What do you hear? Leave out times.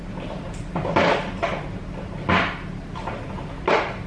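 Kitchen cupboard being rummaged through in a search for a spice jar: a string of knocks and clatters, about five of them sharp, from the door and the things inside being moved.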